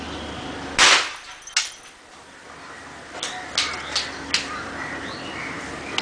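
A homemade plug-and-screwdriver bomb going off with one loud sharp bang, then a smaller crack. A few seconds later come four quicker, smaller pops and one last pop near the end.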